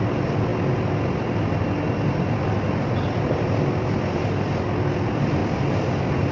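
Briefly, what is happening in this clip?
Steady mechanical background noise, like machinery or ventilation running.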